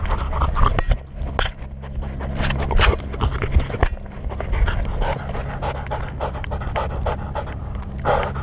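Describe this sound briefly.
Welsh Springer Spaniel puppy panting heavily right at a collar-mounted camera.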